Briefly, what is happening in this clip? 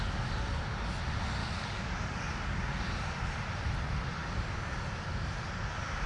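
Vought F4U Corsair's 18-cylinder Pratt & Whitney R-2800 radial engine at takeoff power, a loud low rumble that grows louder.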